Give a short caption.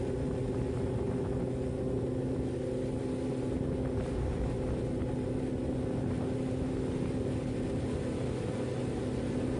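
Multirotor drone's electric motors and propellers running steadily in flight, heard from the phone strapped beneath it: a hum of several steady pitches under a rush of wind on the microphone.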